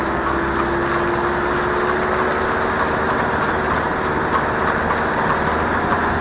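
Engines of a van and a car running steadily as they follow close behind trotting harness horses, mixed with the horses' hoofbeats on the wet tarmac.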